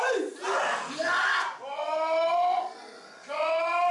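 Group of men shouting a haka chant in unison, with long held calls; the voices drop away briefly about three seconds in, then come back loud.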